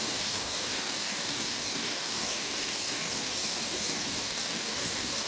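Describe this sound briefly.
Running water, a steady rush from a spring-fed stream.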